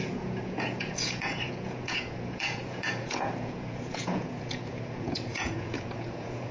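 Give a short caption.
Eating a hand-eaten meal of dried fish (buwad) and rice over a plate: a run of sharp clicks and taps as the fish is broken apart and the rice is worked with the fingers against the plate.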